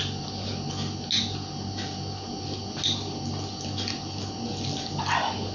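Eating sounds of a person eating rice by hand: a few sharp smacking clicks, the loudest about a second in, with a brief squeak near the end.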